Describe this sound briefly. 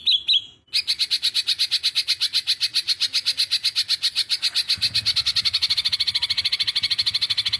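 Cucak ijo (green leafbird) singing in close-set 'tembakan' bursts.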